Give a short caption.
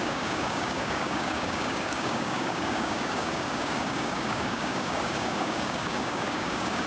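Forest mountain creek rushing and splashing over small rocky cascades, a steady rush of water.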